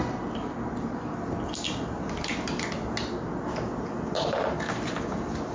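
Small plastic toy pieces and wrappers being handled: crinkling and light clicks of plastic, with a brief denser rustle about four seconds in.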